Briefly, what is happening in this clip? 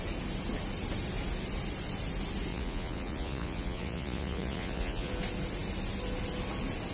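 Steady rushing hiss of airliner ventilation at the boarding door, with a thin high whine held over it.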